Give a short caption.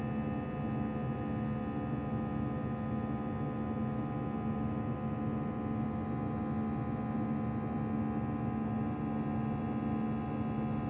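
Airbus A321's CFM56-5B turbofan engines heard inside the cabin in the climb: a steady engine buzz of many held tones, deepest and strongest in the low range, over the rush of air.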